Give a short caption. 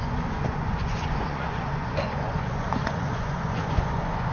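A vehicle engine idling, a steady low rumble.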